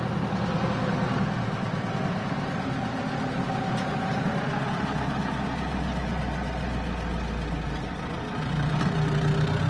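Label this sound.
tractor engine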